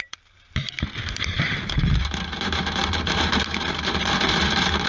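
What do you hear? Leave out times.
Rain, with scattered drops ticking sharply on the camera housing over a steady low rumble.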